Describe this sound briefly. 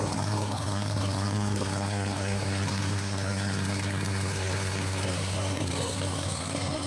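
Supercharged V8 of a Lamborghini-bodied drag car running at a steady idle.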